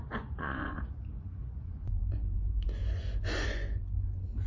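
A person's breathing: a few breathy exhalations, the strongest about three to four seconds in, over a low rumble.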